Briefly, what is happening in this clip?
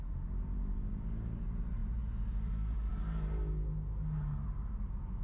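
Car driving along a road: steady low road and engine rumble.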